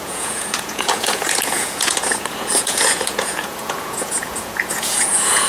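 A cat eating from a bowl: faint, irregular crunches and clicks of chewing.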